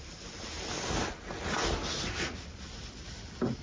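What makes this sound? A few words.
door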